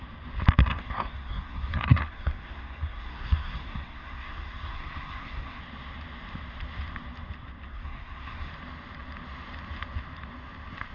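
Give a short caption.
Skis sliding and scraping over packed, groomed snow, a steady hissing rush heard through a body-mounted camera.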